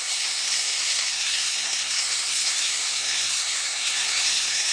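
Fish pan-frying in a hot skillet, sizzling steadily.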